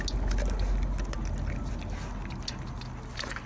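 Rottweiler eating a mix of dry kibble, beans and canned meat from a metal bowl: irregular crunching and clicking of chewing and biting, over a low steady rumble.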